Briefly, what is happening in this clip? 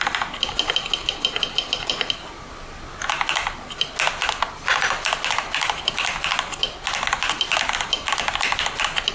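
Mechanical keyboard with Gateron Silver Pro linear switches being typed on quickly: a dense, steady stream of key clacks.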